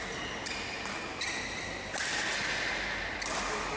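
Badminton rackets hitting a shuttlecock in a doubles rally: four sharp cracks about a second apart, the loudest about halfway through and echoing in the hall.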